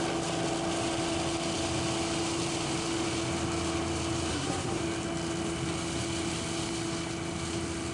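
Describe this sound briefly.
A John Deere compact tractor's engine running steadily, driving a PTO-powered Sweep-All lawn sweeper through leaves, with a hiss over the engine.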